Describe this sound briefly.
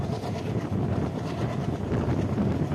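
Wind buffeting the microphone at the open window of a moving passenger train, over the steady running noise of the train on the rails.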